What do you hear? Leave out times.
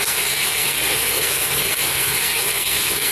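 Bacon-wrapped chicken sizzling steadily inside a hot flip-style waffle maker: an even, fine frying hiss with a few faint ticks.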